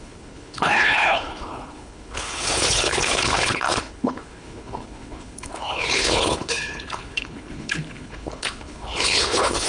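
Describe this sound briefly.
Close-up sounds of a person eating beef seaweed soup with rice and noodles: wet chewing, small spoon clicks, and several loud slurps.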